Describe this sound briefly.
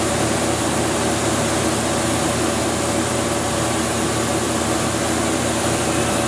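Walter Helitronic Vision CNC tool grinder running its warm-up program: a steady machine hum and hiss with several steady tones.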